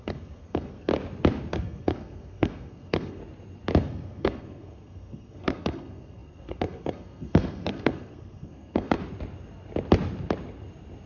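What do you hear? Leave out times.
Aerial firework shells bursting in a rapid, irregular string of sharp bangs, several in quick clusters, with a low rumble between them.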